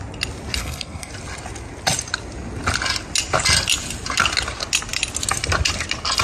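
Irregular clinks, knocks and crunching from a tree climber's gear and boots against a conifer trunk as he works his way up on a rope, quiet at first, with sharper knocks from about one and a half seconds in.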